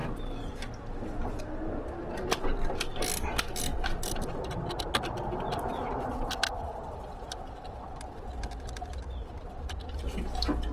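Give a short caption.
Hand work in a truck's engine bay: scattered clicks, knocks and rustling as the air switching valve assembly and its hose are worked loose.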